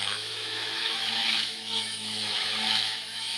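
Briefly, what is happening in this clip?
Rave 400 RC helicopter flying 3D aerobatics: a steady motor and rotor hum with rotor-blade swishes that swell and fade over and over.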